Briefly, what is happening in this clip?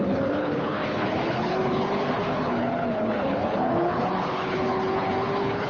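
A drift car's engine revving up and down over and over as the car slides around the track, with tyre squeal.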